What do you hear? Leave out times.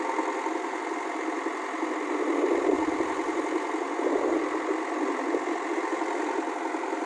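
JCB 3DX backhoe loader's diesel engine running steadily as the backhoe digs.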